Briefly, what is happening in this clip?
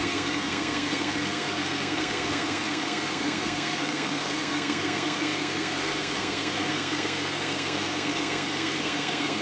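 Vertical bandsaw mill running without cutting: a loud, steady mechanical drone with a strong low hum.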